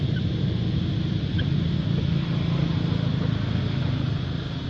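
Steady outdoor background noise: a low rumble under a constant high-pitched hum, with a couple of faint short chirps about half a second and one and a half seconds in.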